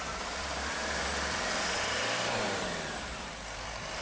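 Isuzu 4JH1 3.0-litre turbo diesel engine of an Isuzu NLR77 truck revved with no load. The pitch climbs to a peak about two seconds in, with a high turbo whistle, then falls back toward idle. A second rev begins just before the end.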